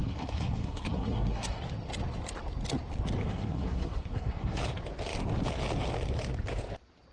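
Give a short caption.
Wind buffeting the microphone as a rough low rumble, with scattered sharp clicks and knocks.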